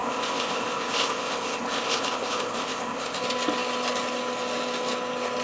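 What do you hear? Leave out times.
Pork and vegetables sizzling in a wok over a gas burner while noodles are poured in from a crinkling plastic bag, over a steady hum.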